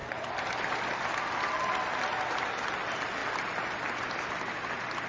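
Large audience applauding, dense clapping that comes in quickly at the start, holds steady and eases slightly near the end.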